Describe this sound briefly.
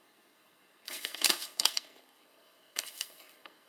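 Kitchen utensils clinking and scraping on a nonstick pan and a ceramic bowl.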